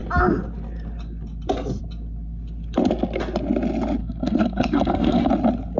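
Toys clattering and rattling for about three seconds in the second half, ending in a sharp knock, with a single click earlier.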